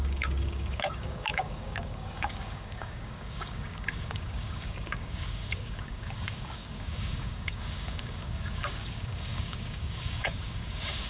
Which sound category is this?
Soundscapes > Nature